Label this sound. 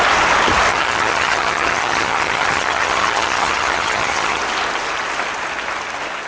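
audience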